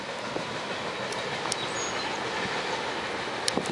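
CSX freight train rolling on the rails as it moves off down the line: a steady rolling noise with a few faint clicks.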